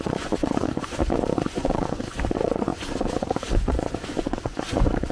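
Footsteps crunching through snow at a steady walking pace, each step a close, crackly crunch.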